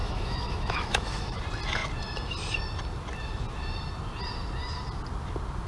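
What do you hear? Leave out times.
Repeated bird-like calls, a run of short high notes, over a steady low rumble.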